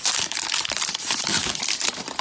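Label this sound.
foil wrapper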